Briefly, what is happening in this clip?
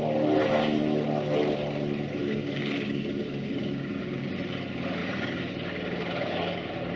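A B-25 Mitchell bomber's twin Wright R-2600 radial engines and propellers at high power on the takeoff roll and liftoff. The drone is steady and made of many stacked tones.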